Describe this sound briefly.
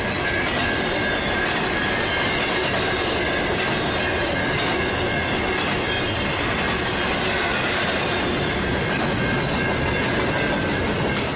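Double-stack intermodal freight train's well cars rolling steadily past on the rails at close range, with a thin, high wheel squeal over the running noise.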